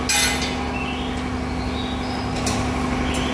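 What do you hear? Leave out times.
Metal clanking of tools and engine parts in a workshop.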